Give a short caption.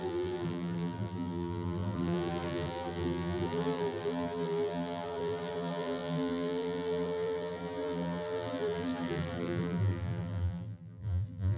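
Super stock gas pulling truck, a 1970s Ford pickup, running its engine at high revs under full load as it drags a weight-transfer sled.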